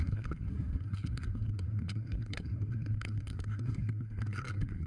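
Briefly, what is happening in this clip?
Mountain bike descending a gravel forest trail at speed, heard from a bike-mounted action camera: a steady low rumble of wind and tyres, with frequent small knocks and rattles as the bike runs over the rough surface.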